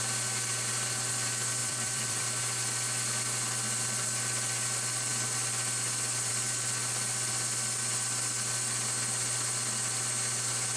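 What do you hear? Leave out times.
Metal lathe running at about 300 RPM while a cutoff (parting) blade power-feeds steadily into a spinning metal slug, cutting without chatter, over the hiss of an oil mister.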